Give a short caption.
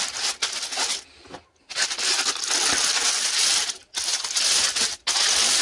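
Tissue paper rustling and crinkling in long bursts as a cardboard shoebox is unpacked, with quiet stretches between.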